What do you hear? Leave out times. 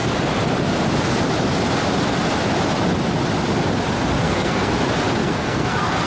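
Ocean surf breaking and washing in the shallows, a steady rushing sound that goes on without pause.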